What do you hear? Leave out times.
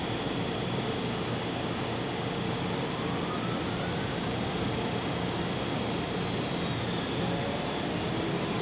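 A Taiwan Railways EMU500-series electric train standing at a platform, its equipment running with a steady hum and whine over a constant rush of noise.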